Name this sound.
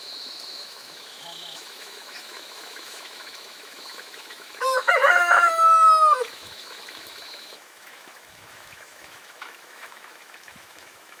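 rooster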